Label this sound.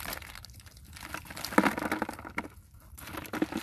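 dry vegetation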